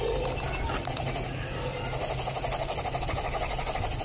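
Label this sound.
coloured pencil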